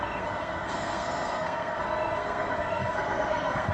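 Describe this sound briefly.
RC truck sound unit in a Tamiya Scania R470 model playing a steady simulated truck engine.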